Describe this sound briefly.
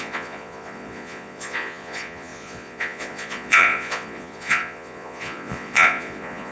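Forks and cutlery clinking against plates during a meal.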